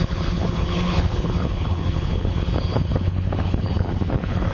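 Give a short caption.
DJI Phantom 1 quadcopter's four propellers and motors running steadily and loudly, heard close from the aircraft itself as it lifts off and climbs.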